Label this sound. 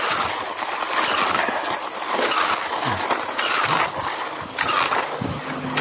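skis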